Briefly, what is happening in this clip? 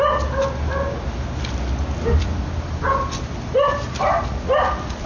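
Dog whining and yipping in short, high calls, coming in quick runs of two to four with brief pauses between.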